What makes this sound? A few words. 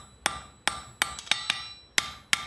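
hammer on anvil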